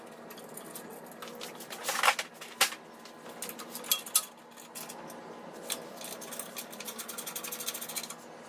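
Small metal clicks and taps from tools and fittings being handled while a bandsaw's table mount is assembled, with a quick run of fine, even clicks from about five and a half to eight and a half seconds in.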